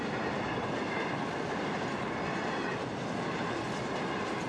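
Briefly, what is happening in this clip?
Diesel-electric locomotives of a long freight train approach, growing steadily louder.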